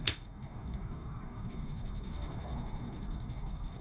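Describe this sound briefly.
White chalk pencil drawing over red chalk on toned paper: faint, soft scratching strokes of chalk on paper.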